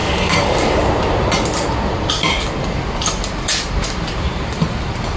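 A toothpick scraping and picking at a thin, brittle disc of dalgona sugar candy on parchment paper: faint scratching with scattered small clicks and ticks.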